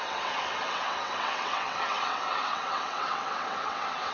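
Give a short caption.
Handheld electric heat gun blowing steadily.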